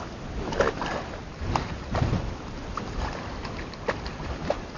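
A hooked fish thrashing at the water's surface, making faint, irregular splashes.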